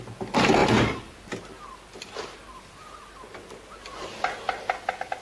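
A glass balcony door being handled: a clunk about half a second in, then a run of quick clicks, about five a second, near the end as the lever handle is worked.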